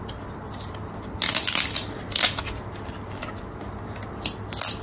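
Sticky tape being picked at and peeled off a rigid plastic card top loader, in a few short rasping bursts about one and a half seconds in and again near the end.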